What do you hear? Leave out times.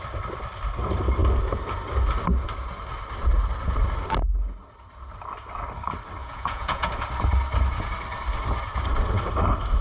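Wind buffeting the microphone.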